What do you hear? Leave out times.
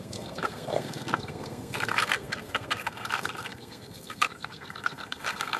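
Live fish splashing and slapping in a plastic bucket of water as they are dropped in from a wet cast net.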